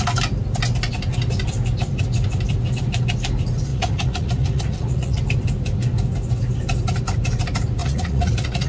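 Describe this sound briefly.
A paintbrush dabbing and tapping on watercolour paper: a rapid, irregular patter of small soft taps that goes on throughout, over a low steady hum.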